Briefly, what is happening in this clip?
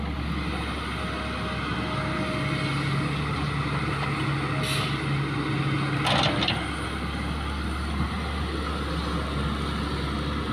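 Caterpillar tracked excavator's diesel engine running steadily as it digs soil.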